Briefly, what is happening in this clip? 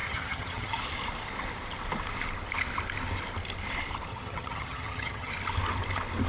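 Choppy sea water splashing and sloshing against a sit-on-top kayak's hull as it is paddled.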